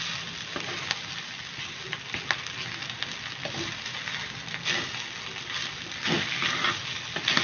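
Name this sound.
stir-frying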